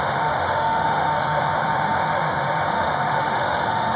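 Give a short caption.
Ford 1910 compact tractor's three-cylinder diesel engine running steadily as it skids a load of logs behind it, slowly fading as it pulls away.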